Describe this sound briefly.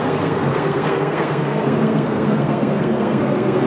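Several dirt-track modified race cars running laps together, their V8 engines at high revs, the pitch rising and falling as they go around the track.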